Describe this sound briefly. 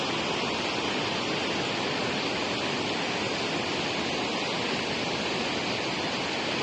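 Swollen mountain river running fast in white water: a steady rushing roar.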